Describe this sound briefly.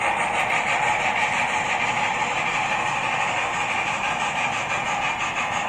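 HO-scale SAR GMAM Garratt model running under its LokSound 5 sound decoder: a fast, even rhythm of steam chuffs from the model's speakers, mixed with the wheels of its wagons and coaches rolling on the track. The sound slowly fades.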